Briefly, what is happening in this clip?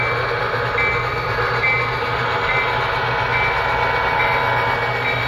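HO scale model locomotive's sound decoder playing train sounds.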